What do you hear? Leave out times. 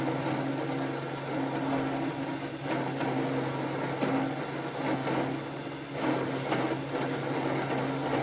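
Cheap 775 DC motor spindle running a 10 mm end mill as it cuts metal.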